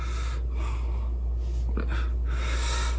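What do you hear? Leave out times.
A man's audible breaths, several short breathy exhalations.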